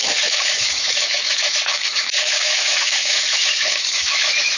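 Small potatoes and garlic sizzling in butter in a cast-iron skillet over a campfire: a steady high hiss full of quick crackling pops.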